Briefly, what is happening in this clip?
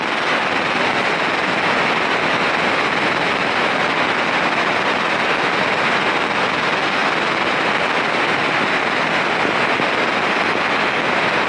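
Steady hiss of radio static on the aircraft's VHF radio feed, even and unbroken.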